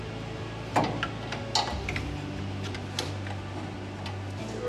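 Front disc brake caliper of a 1986 Chevy C10 being worked loose and handled, giving a few sharp metal clinks and knocks. The loudest comes about a second in, and others follow near two and three seconds.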